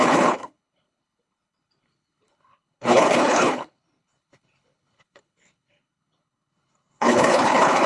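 Singer Ultralock overlock (serger) stitching in three short bursts: a second or less at the start and about 2.5 s in, then about a second and a half near the end, with faint ticks in the pauses between.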